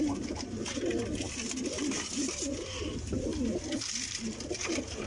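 Domestic pigeons cooing in a small enclosed loft, several coos overlapping one another.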